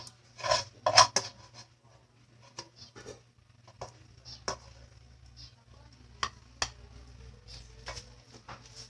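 Metal spatula clattering and scraping in a frying pan: a loud cluster of clanks about half a second in, then scattered single clinks and knocks.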